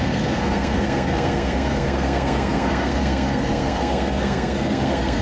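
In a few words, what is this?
helicopter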